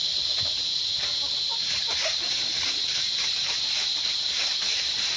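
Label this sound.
rooster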